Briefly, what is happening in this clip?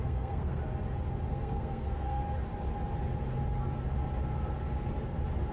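Inside a Z 20500 double-deck electric multiple unit running at speed: a steady low rumble of wheels on rail, with a steady whine held on one pitch over it.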